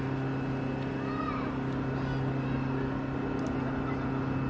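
Steady machine drone with a constant low hum and a fainter higher whine, unchanging in pitch and level. Faint voices are mixed in.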